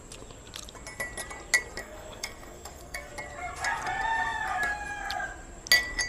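A rooster crowing in the background, with one long crow lasting about two seconds starting about three and a half seconds in. There are a few light clinks of a spoon and dishes, one near the end.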